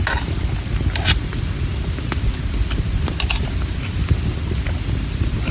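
A handful of scattered light clicks and taps, as of an eating utensil against a camp cooking pot while eating bacon and rice, over a low steady rumble.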